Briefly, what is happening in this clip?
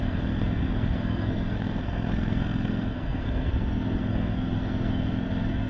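1991 Yamaha Virago 750's air-cooled V-twin engine running steadily under way, heard from the seat with wind noise low down. The bike has a single-carburettor conversion and, by its owner's account, runs poorly.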